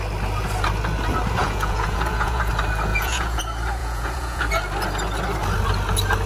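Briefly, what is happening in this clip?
Heavy diesel earthmoving machinery, a bulldozer and dump trucks, running steadily with a deep rumble.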